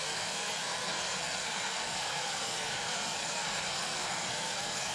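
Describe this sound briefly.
Twin Pratt & Whitney PT6A-65R turboprop engines of a Shorts SD360 running on the ground at low power with propellers turning: a steady turbine whine and propeller noise.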